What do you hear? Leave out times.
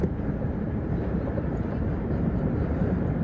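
A 1932 R1 subway car running at speed through a tunnel: a loud, steady rumble of wheels on rail and traction motors. Faint voices chatter underneath it.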